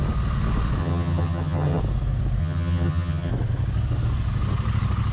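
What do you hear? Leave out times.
Triumph Speed Twin 900's parallel-twin engine running at low, steady revs, with road and wind noise from the moving motorcycle.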